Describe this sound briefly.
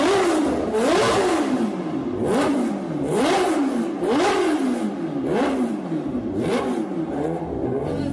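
Supercharged Kawasaki Ninja H2 inline-four engine idling steadily through an Akrapovič slip-on exhaust.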